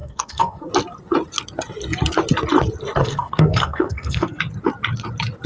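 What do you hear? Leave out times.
Close-up eating sounds of people eating soaked rice by hand: irregular wet clicks, lip smacks and chewing, with fingers working the watery rice.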